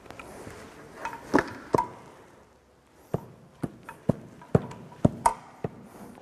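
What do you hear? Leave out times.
Irregular sharp clicks and knocks of metal engine parts and hand tools being handled as a cylinder head cover is fitted onto an engine on a stand.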